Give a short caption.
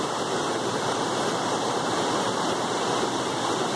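Steady rushing noise on the microphone.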